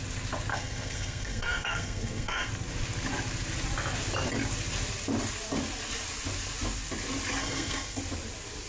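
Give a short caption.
An onion, garlic and ginger masala frying in oil in a steel kadai, sizzling steadily, while a metal ladle stirs it with scattered scrapes and knocks against the pan.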